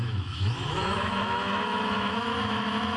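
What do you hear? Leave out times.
FPV quadcopter's brushless motors and propellers running, their pitch rising and falling constantly with throttle.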